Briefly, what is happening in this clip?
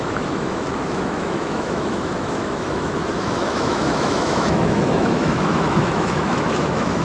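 Sea surf washing over and breaking against rocks: a steady rushing that swells louder several times, with wind buffeting the microphone.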